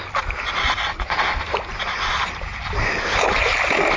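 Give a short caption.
Splashing and sloshing water at the edge of a rock jetty.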